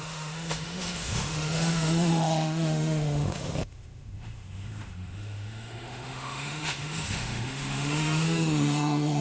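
Rally car on a dirt sprint stage, engine at full throttle with its pitch climbing. The sound drops suddenly about three and a half seconds in, then climbs again and is loudest as the car passes close by near the end, throwing up dust.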